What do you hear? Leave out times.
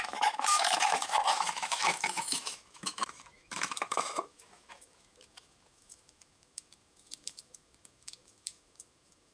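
Swiss Army knife blade cutting into a thin plastic drink bottle.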